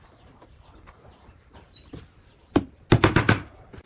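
A sharp knock, then five quick taps in about half a second: a small nail being tapped through a thin wooden strip into a pine board to set the pivot of a home-made trammel compass.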